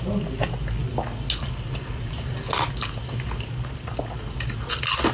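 Close-up mouth sounds of chewing a mouthful of burrito, with soft wet clicks and smacks. About four and a half seconds in comes a louder, crisp crunch as a Sun Chips chip is bitten.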